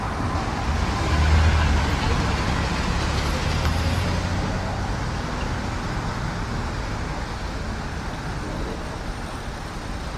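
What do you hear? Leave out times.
Steady road traffic.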